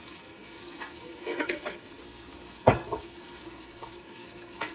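Onions and ginger-garlic paste frying gently in a nonstick kadai with a low, steady sizzle. Light clinks of kitchen utensils come before one sharp knock about three seconds in.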